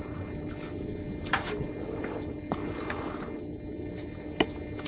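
Steady high-pitched chorus of insects such as crickets, with a few faint clicks.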